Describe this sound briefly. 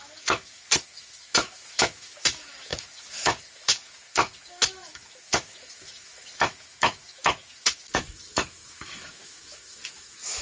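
Machete chopping through peeled white roots onto a wooden block.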